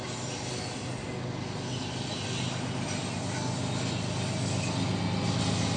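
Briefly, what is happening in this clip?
BNSF double-stack intermodal train rolling past, the well cars' wheels making a steady rumble on the rail.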